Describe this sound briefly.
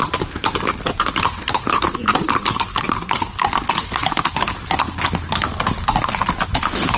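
Several horses in iron shoes walking on an asphalt path: an uneven, overlapping clip-clop of hooves on the hard surface.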